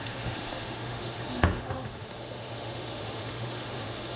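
Salmon fillets sizzling steadily as they fry in butter in a nonstick pan, with one sharp knock about one and a half seconds in.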